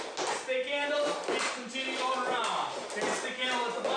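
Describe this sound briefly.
Hockey stick blade and puck clacking on a tiled floor in quick, irregular taps as the puck is stickhandled around a stick, with a man talking over it.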